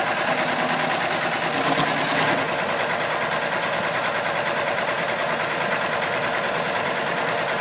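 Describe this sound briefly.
A 1955 Oliver OC-12 crawler tractor running steadily as it drives on its steel tracks, with a rapid mechanical clatter.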